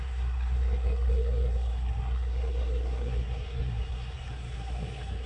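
Wind noise on a GoPro's microphone while riding a road bike: a steady low rumble with road noise. A faint steady hum sits under it from about half a second in until near the end.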